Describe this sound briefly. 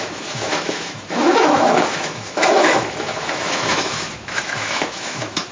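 Nylon backpack being handled and opened: fabric rustling and scraping in irregular bursts as straps are loosened and the main compartment's zipper is pulled open, with a few short squeaky scrapes.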